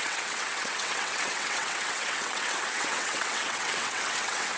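Audience applauding steadily, welcoming a speaker to the podium.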